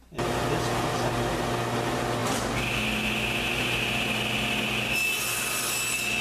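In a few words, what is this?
table saw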